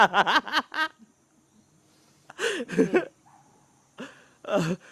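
A man's voice: talk for about a second, then a pause, then two short wordless vocal outbursts from a man reacting to the taste of durian.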